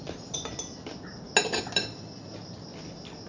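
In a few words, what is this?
cutlery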